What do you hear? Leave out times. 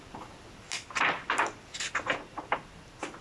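Pages of a glossy paper sewing magazine being leafed through, a string of short, faint rustles and flicks as someone searches for a page.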